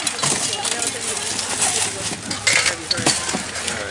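Potatoes tipped from a plastic tub knock and tumble onto a pile of vegetables, a few scattered knocks, under low background talk.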